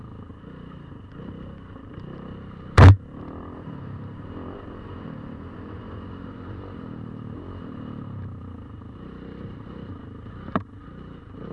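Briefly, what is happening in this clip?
KTM 450 EXC's single-cylinder four-stroke engine running and revving up and down.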